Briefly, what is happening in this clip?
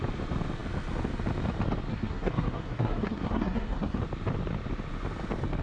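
Wind buffeting the microphone while riding a Honda CD125T motorcycle, its 125 cc parallel-twin engine running under the wind noise.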